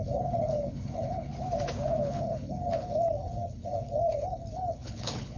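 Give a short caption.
A flock of spotted doves cooing, many coos overlapping in a near-continuous chorus.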